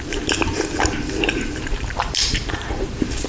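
A person chewing a mouthful of soft pandoro, with small wet mouth clicks and one sharper click about two seconds in.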